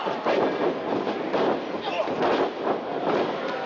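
Thuds of a dropkick landing and a wrestler going down hard on the wrestling ring mat, over the noise of a crowd in the arena.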